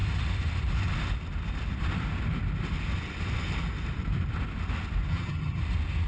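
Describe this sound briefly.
Wind buffeting the camera microphone: a low, rumbling rush that rises and falls in gusts.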